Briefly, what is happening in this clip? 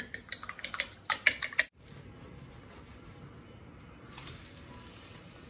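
Metal fork beating an egg on a ceramic plate.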